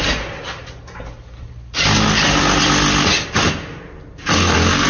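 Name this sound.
power tool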